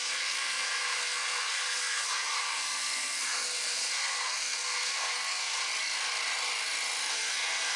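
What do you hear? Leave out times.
Switzer 125 W 16-inch electric scroll saw running, its reciprocating blade cutting through thick wood.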